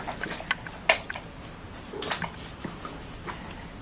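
Cardboard advent calendar box being opened and a small toy taken out and handled: scattered light clicks and soft rustles, a little louder about a second in and again after two seconds.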